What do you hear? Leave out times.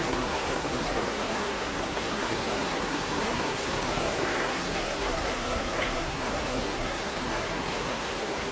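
Fast-flowing forest stream rushing steadily under a log crossing, a constant full hiss of white water, with a few faint brief high chirps.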